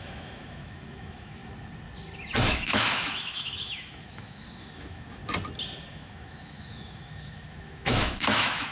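A Hatsan Factor RC Sniper Long .22 PCP air rifle firing twice, a few seconds apart. Each shot is a sharp crack with a second crack about a third of a second after it. A light click falls between the two shots.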